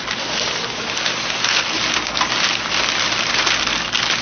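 A plastic bag crinkling and foam packing peanuts rustling and shifting as a bagged item is pulled out of a packed cardboard box. The crackling is continuous and irregular.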